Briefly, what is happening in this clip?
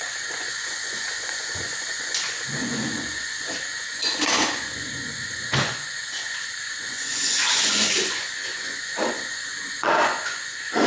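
Pots-and-pans clatter: scattered knocks and clinks against an aluminium saucepan of milk on a gas stove, over a steady faint hiss.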